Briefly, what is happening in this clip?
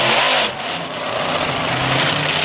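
Monster truck engine running close by, idling and revving up and down.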